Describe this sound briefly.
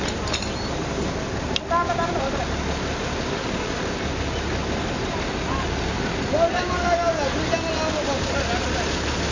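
A heavy truck's engine running steadily, with people talking over it now and then.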